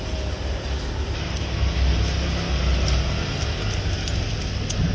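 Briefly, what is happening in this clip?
Stainless steel chain links clinking and rattling against each other and the concrete floor as the chain is handled and worked with pliers.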